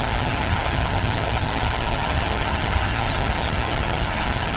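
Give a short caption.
Steady rushing of water pouring over rock shelves in a river rapid, a continuous even noise.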